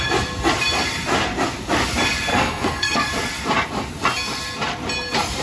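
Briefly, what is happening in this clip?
Steam locomotive 192 (ex-White Pass and Yukon) pulling out, exhaust chuffing with hissing steam, the chuffs coming faster as it gathers speed.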